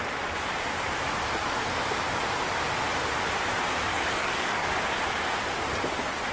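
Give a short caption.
Heavy rain pouring down steadily: a dense, unbroken hiss of falling water.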